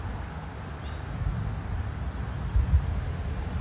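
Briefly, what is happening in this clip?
Uneven low buffeting of wind on the microphone.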